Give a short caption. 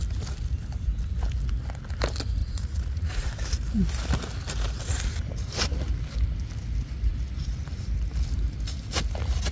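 Dry leaf litter and twigs crackling and rustling, with scattered sharp snaps, as someone moves through the forest floor.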